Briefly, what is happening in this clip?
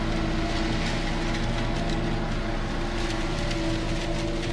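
Concrete mixer truck's diesel engine running steadily as the truck drives slowly past, a loud drone under a rough, noisy rumble.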